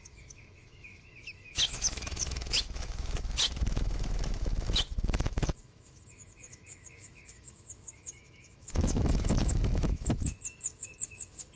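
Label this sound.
house finch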